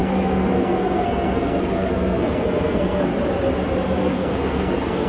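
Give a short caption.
Madrid Metro train pulling into an underground station. Its running noise grows slightly louder as it nears, and a whine falls steadily in pitch as it slows, over a steady low hum.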